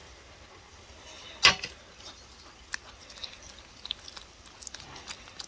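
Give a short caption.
Small clicks and taps of hands working at an enamel bowl of flour and eggs.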